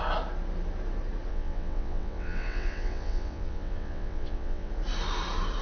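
A man's breathing while he flexes: three short hissing breaths, one at the start, one about two and a half seconds in and one near the end, over a low steady hum.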